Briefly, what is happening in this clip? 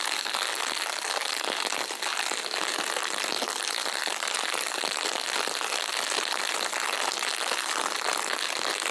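Brown bear cropping and chewing wet grass.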